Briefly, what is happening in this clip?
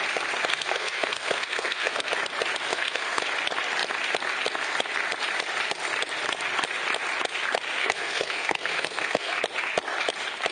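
Audience applause: many people clapping at once.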